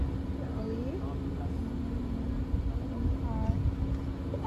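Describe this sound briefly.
Car engine idling, heard from inside the car as a steady low hum. A few short, faint voices call out over it.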